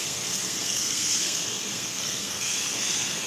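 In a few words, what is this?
welding arc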